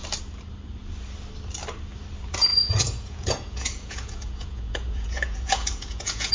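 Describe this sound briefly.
Irregular clicks and taps of small tools working on an iPhone 11 during a screen replacement.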